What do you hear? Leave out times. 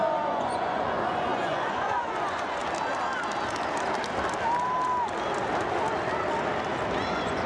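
A basketball bouncing on a hardwood court, with short squeaks from players' shoes, over the steady chatter of an arena crowd.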